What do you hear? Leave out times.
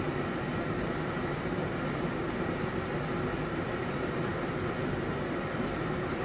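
Fast-flowing floodwater and heavy rain making a steady rushing noise.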